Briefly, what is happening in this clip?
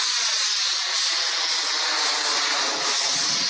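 Jet fighter's engine noise as it flies a display: a loud, steady rushing hiss with a slowly sweeping, hollow shift in tone as the aircraft moves overhead.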